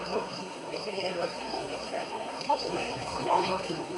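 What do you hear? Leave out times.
Indistinct voices of several people talking over one another, with a faint, even chirping pulse of insects in the background.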